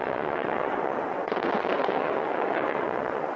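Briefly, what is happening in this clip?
Aerial fireworks going off in quick succession.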